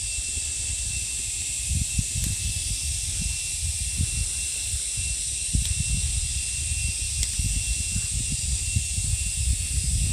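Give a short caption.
Steady high-pitched drone of an insect chorus.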